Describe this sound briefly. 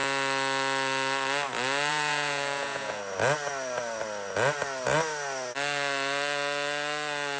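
McCulloch Mac 125 SP two-stroke chainsaw running at full throttle through a large log, its note sagging and recovering again and again as the chain bites under load.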